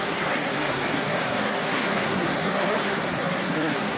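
A boat under way: steady rush of its wake and wind, with a faint steady engine hum coming in about halfway.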